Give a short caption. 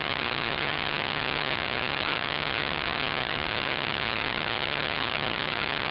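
Steady static hiss with no tones and no changes, typical of the empty audio channel of an analog 5.8 GHz FPV video receiver.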